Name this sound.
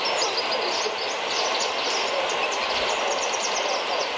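bush lark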